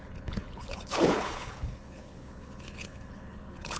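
A splash about a second in, as a baited crab trap is tossed a short way into shallow water by the rocks, with a few light clicks near the end.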